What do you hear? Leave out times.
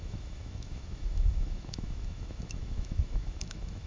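Wood campfire crackling: irregular sharp pops and snaps over a faint low rumble.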